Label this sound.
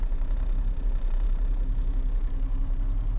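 truck engine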